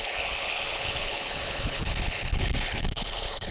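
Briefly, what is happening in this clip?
Angle grinder with a thick grinding wheel running with a steady whine while a steel knife blade is ground against the wheel to sharpen it, the grinding noise shifting as the blade is moved across the wheel.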